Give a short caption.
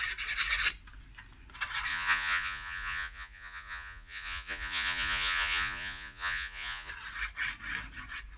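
Paper rustling and rubbing as hands slide, handle and smooth sheets of cardstock and patterned paper. Scattered light taps come first.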